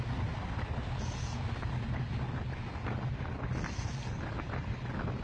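Strong wind buffeting the microphone on a boat at sea, with irregular crackling gusts over a steady low rumble.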